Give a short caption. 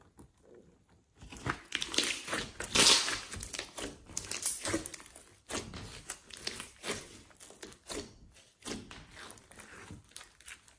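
Hands squeezing and kneading a large glossy slime, making crackling, clicking pops in three stretches with quieter pauses between.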